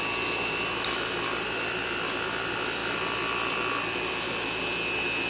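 Small hermetic refrigerator compressor, its shell cut open and run as a vacuum pump, running steadily with a low hum and a steady high tone. A single sharp click about half a second in.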